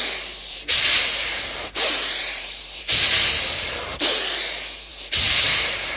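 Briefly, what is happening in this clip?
Bhastrika (bellows breath) pranayama.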